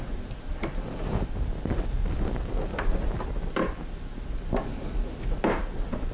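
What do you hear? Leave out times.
Scattered sharp clicks and clanks of metal hose clamps and a hand tool being handled while the clamps are swapped onto coolant hoses.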